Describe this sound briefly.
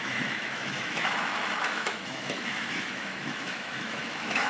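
Motorised Thomas & Friends TrackMaster toy trains running on plastic track, a steady rattling run, with a few sharp clicks of plastic toys knocking together.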